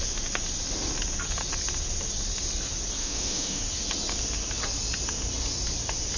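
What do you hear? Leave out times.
Chicken yakitori skewers grilling over a charcoal fire, with scattered small crackles and pops over a faint steady high-pitched hiss.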